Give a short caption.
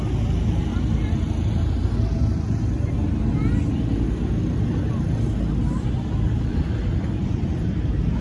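Crowd of people talking in the background over a steady low rumble.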